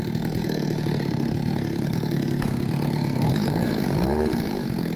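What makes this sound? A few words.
chainsaw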